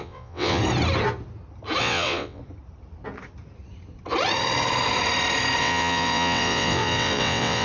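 Electric motor of a Power Mate stair-climbing hand truck: three short bursts, each spinning up and winding down, then about four seconds in it runs steadily with a whine as it lifts its load. A single knock sounds about seven seconds in.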